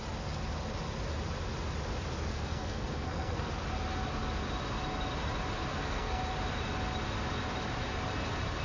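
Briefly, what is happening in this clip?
Combine harvesters running while cutting wheat.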